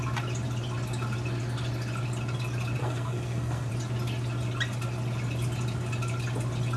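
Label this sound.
hum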